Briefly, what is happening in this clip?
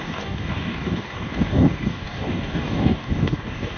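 Wind buffeting the microphone over lapping water, with knocks, rustles and clicks as a walleye is netted and handled in a rubber landing net aboard an aluminum boat. A faint steady whine sits underneath.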